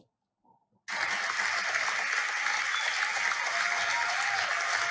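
A short click, then applause that starts abruptly about a second in and continues steadily.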